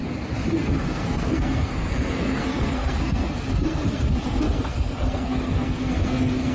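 Gusty wind buffeting the microphone, with surf washing in behind it. A faint steady low hum comes and goes.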